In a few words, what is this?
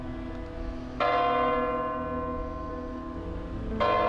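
church bell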